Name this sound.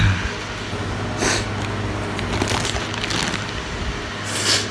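card handling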